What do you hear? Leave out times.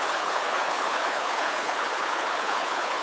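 Steady, even rushing hiss with no thunderclap or other distinct event.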